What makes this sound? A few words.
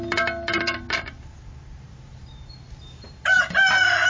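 chicken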